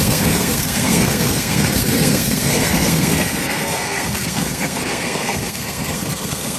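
Hand-held gas cartridge torch blowing its flame into burning wood in a smoker's fire box: a steady rushing roar that eases off a little in the second half.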